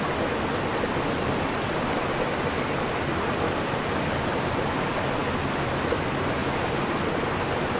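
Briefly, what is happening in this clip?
Steady, unbroken rushing of water circulating in a running aquarium, with a faint high steady whine above it.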